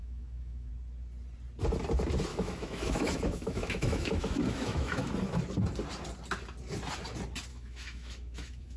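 Irregular rustling and scraping with a few sharp knocks, starting about one and a half seconds in and dying away about six seconds later, over a faint steady low hum: handling noise from things being moved about by hand.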